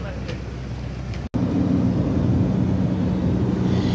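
Road and engine noise inside a moving car's cabin, low and rumbling. About one and a half seconds in it breaks off for an instant at a cut, then carries on as a steadier, slightly louder hum.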